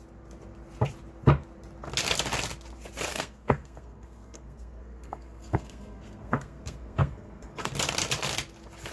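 A deck of tarot cards being shuffled by hand: several short bursts of riffling and rustling, with sharp single taps between them as the cards are knocked together.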